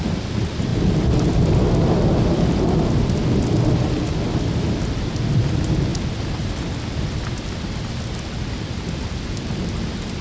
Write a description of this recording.
Thunderstorm in the harbour of Antwerp, Belgium. Zoom H2.